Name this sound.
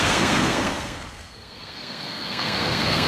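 ocean waves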